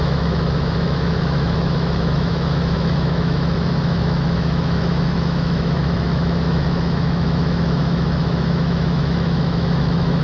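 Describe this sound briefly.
Van's RV-12 light aircraft's Rotax 912 engine and propeller running steadily, a constant drone with no change in pitch or level.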